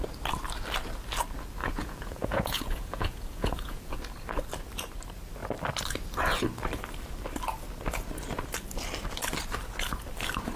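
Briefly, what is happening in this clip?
A person chewing and eating zongzi, a sticky rice dumpling, with many small wet clicks and mouth sounds.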